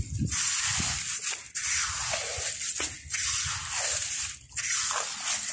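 Flat blade of a hand-pulled clam-finding tool scraping through wet beach sand in repeated strokes: a gritty hiss swelling and fading about every second and a half.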